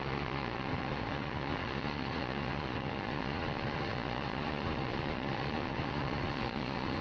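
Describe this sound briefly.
Diesel engine of farm harvest machinery running steadily, an even sound that doesn't change.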